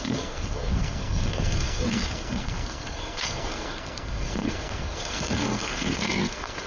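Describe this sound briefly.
Pigs grunting again and again in short low grunts, mixed with the rustle and crackle of dry tomato plants being pulled out of a garden bed.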